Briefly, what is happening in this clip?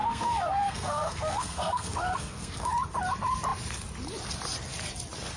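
Domestic hen clucking softly.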